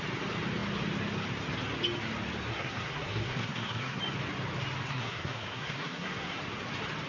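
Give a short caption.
Heavy rain falling steadily, with water streaming off a roof edge.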